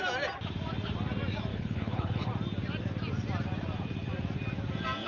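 Protesters' voices briefly, then a motor scooter or motorbike engine running close with a fast, even firing beat. Near the end, vehicle horns sound with held, wavering tones.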